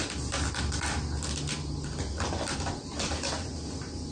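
A cat clawing the sisal-rope post of a cat tree: irregular scratchy rasps and clicks, the sharpest about half a second in.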